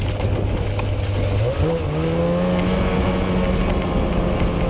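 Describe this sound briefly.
Snowmobile engine running at speed with wind noise on the sled-mounted camera's microphone. The engine note wavers.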